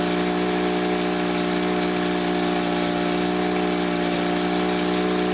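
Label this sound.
engine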